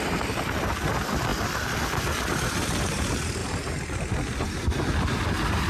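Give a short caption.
A vehicle engine running steadily.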